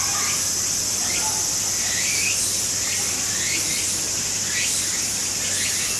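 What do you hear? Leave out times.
Insects chirping and buzzing.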